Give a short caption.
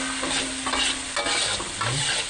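A spatula scraping and tapping against a metal wok while stirring ground chilli spice paste as it sizzles in hot oil, being sautéed until fragrant.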